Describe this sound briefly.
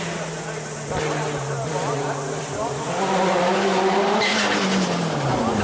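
A drift car's engine revving hard, rising and falling in pitch again and again as it is held on the limiter through the corners, with tyres squealing as it slides through the bend.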